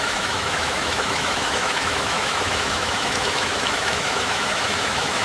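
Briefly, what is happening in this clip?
A stream running steadily over stones, a continuous rush of water.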